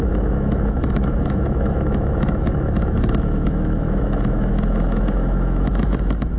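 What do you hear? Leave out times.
Racing go-kart engine running hard at close range, its note rising and falling as the kart slows for corners and accelerates out of them.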